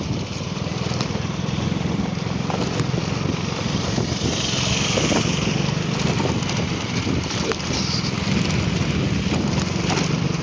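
Small motorcycle engine running steadily while riding along a rough dirt road, with road and wind noise; a hiss swells and fades about four and a half seconds in.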